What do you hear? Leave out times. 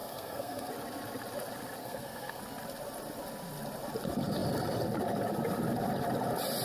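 Scuba diver's breathing heard underwater through the camera housing.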